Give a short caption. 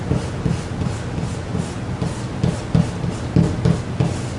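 Kneaded eraser scrubbed back and forth across charcoal-covered drawing paper, lifting charcoal to lighten the sky.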